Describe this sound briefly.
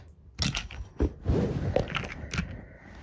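A series of sharp clicks and short rustling noises, about half a dozen at irregular intervals.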